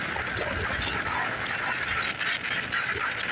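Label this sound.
motorcycle ride noise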